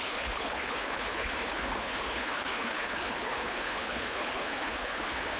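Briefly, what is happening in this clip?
A steady rush of running water, like a stream, with soft low thumps now and then.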